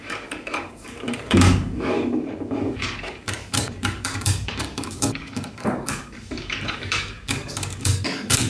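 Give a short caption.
Tiny 5 mm magnetic balls clicking and snapping together as fingers press them into place, in an irregular run of light clicks.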